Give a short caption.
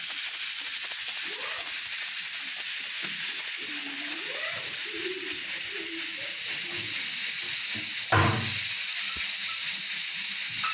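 Steady sizzling hiss of cooking oil heating in an iron wok on a gas stove.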